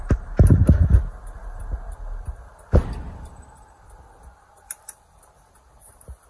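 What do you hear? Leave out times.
Knocks and bumps from a handheld phone being moved about inside a moving car, over a low rumble.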